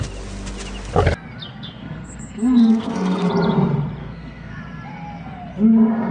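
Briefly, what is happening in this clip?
A male lion roaring in a bout: about seven roars, each falling in pitch.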